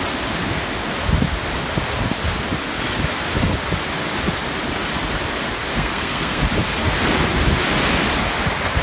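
Wind buffeting the microphone in uneven low gusts, over a steady wash of ocean surf.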